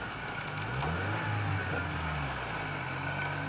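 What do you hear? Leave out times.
An off-road SUV's engine running and revving repeatedly, its pitch rising and falling, while a stuck Range Rover is being pulled out on a tow strap.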